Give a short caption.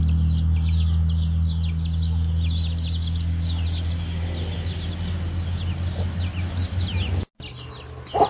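Young chickens peeping and clucking while pecking grain off the ground.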